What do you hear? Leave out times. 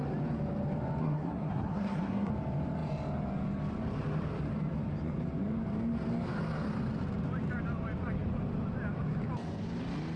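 A pack of 2-litre banger racing cars running and revving together, many engine notes rising and falling over a deep rumble.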